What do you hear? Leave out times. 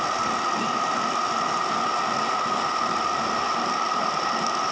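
A metal lathe takes a cut in a steel workpiece with a carbide insert tool, giving a steady cutting noise with a constant ringing tone.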